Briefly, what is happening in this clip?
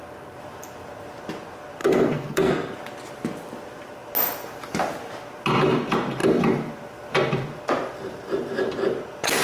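Pneumatic impact wrench loosening the rusty bumper mounting bolts: a string of short rattling bursts.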